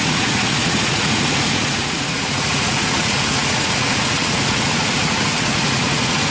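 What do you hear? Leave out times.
Sawmill band saw running steadily, its blade sawing a squared gmelina (white teak) log into boards.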